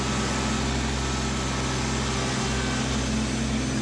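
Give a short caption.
Kubota LX2610 compact tractor's three-cylinder diesel engine running steadily at working revs while the front loader digs into and lifts gravel.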